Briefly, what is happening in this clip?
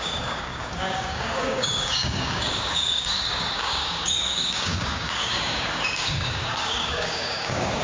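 Table tennis rally: the ball clicking off the rackets and bouncing on the table, in a series of short sharp knocks with hall echo.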